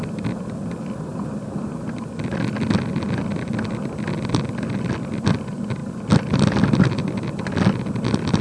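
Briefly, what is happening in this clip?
Wind rumbling on the microphone of a moving camera, with irregular louder gusts crackling over a steady low rumble.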